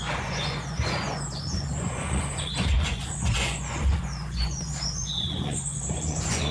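Small birds chirping and whistling from a bird video playing on a television, many short high calls, some gliding down in pitch, over a steady low hum. A couple of dull low thumps near the middle.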